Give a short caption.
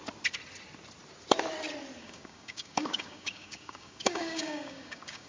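Tennis rally.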